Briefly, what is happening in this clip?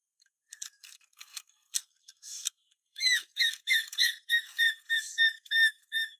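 Black-capped lory whistling: single clear whistled notes and three quick runs of rapidly repeated, rising whistles, with scattered short clicky calls in between.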